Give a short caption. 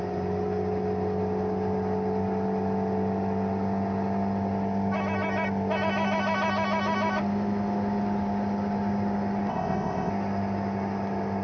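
Vehicle engine running at a steady speed while driving, heard from inside or beside the vehicle. A vehicle horn sounds in bursts.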